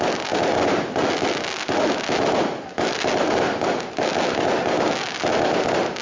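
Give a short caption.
Consumer fireworks going off in quick succession from a multi-shot cake, the shots popping and bursting overhead with dense crackling and a few brief lulls.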